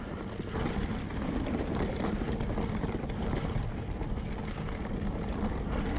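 A mountain bike being ridden on a trail, heard close up: steady wind on the microphone and a rolling rumble of tyres, with a few faint rattles.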